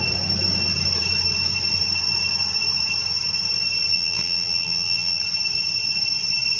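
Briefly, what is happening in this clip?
Cicadas droning in a steady, high-pitched even whine of several held tones.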